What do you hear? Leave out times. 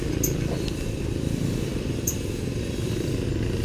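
Motorised tuk-tuk on the move.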